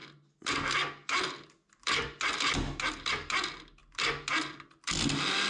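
Alfa 110 cc four-stroke engine being cranked by its electric starter in a string of short, crackling bursts, catching a little after four and a half seconds in and then running steadily. The crackle on starting is the sign of a slack starter chain and a worn overrunning starter clutch.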